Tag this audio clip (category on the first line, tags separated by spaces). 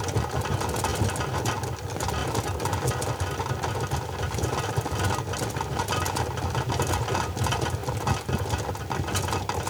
Sound effects > Objects / House appliances
bubble hiss hot ringing Soup steam